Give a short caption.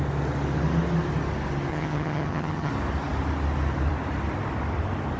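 Road traffic on a city street.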